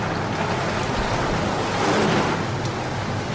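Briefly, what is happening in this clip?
Steady rain with thunder.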